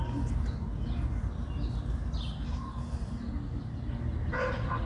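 A dog barks once, short, about four and a half seconds in, over faint bird chirps and a low steady background rumble.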